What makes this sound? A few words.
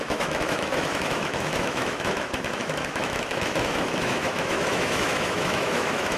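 firecrackers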